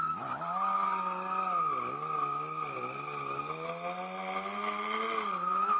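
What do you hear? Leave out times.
BMW S1000RR's inline-four engine revving up and down again and again while the rear tyre squeals on the asphalt.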